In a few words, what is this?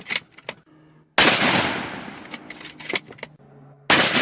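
rifle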